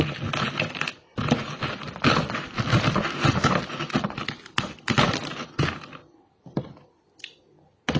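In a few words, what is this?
snack packet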